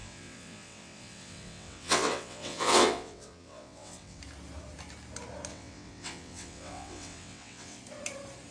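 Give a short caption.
Clinks and knocks of small metal parts being handled at a small engine's carburetor and throttle cable.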